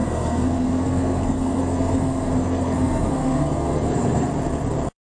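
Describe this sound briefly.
Car engine and road noise heard from inside a moving car.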